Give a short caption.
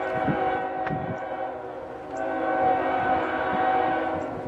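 Approaching CSX freight locomotive's multi-chime air horn sounding two long blasts.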